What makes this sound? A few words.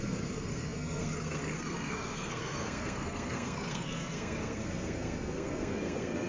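diesel train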